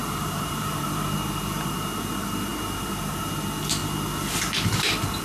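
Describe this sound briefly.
Light clicks and taps on a wooden floor as a cat bats a cotton swab about, in two short flurries, over a steady low hum.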